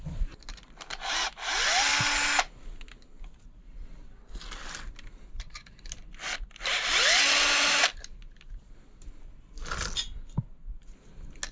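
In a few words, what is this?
cordless drill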